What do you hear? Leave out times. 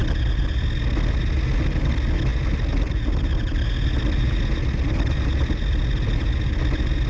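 Remote-controlled car's motor and drivetrain whining over a heavy rumble of tyres and body vibration on pavement, heard from a camera riding on the car.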